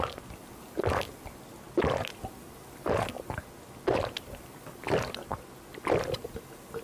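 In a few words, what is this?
gulping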